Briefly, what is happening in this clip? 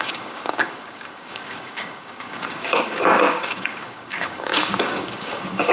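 Painted wooden nesting-doll pieces being handled: scattered light wooden clicks and knocks as the halves are pulled apart and set down.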